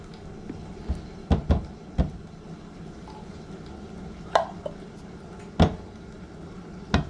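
A silicone spatula scrapes thick creamy filling out of an opened can into a plastic mixing bowl, with several sharp knocks as it taps against the can and bowl, the loudest about five and a half seconds in. A steady low hum runs underneath.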